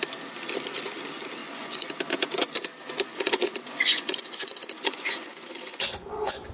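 Small metal clicks, taps and rattles of a hand tool driving a screw into a plastic chain guard on a motorcycle swingarm, with the guard and parts handled on the workbench. A few louder knocks come near the end.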